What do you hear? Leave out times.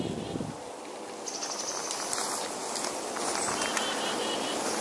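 Soft wind noise on the microphone, with a few faint, short, high-pitched bird calls.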